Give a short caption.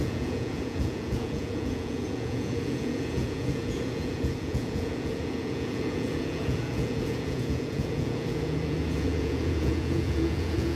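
Passenger coaches of a departing express train rolling past the platform, wheels rumbling along the rails.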